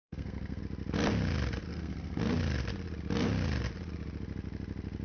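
Yamaha Tenere 700's parallel-twin engine idling through a full aftermarket exhaust (Akrapovic header, Scorpion Red Power slip-on with its baffle installed), heard close to the silencer. The throttle is blipped three times in the first four seconds, each rev rising with a rasp and falling back to a steady idle.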